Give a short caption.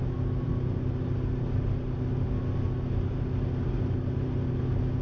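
Mercedes diesel van heard from inside the cabin at high motorway speed: a steady, loud drone of engine hum with tyre and wind noise, holding an even pitch with no revving or gear changes.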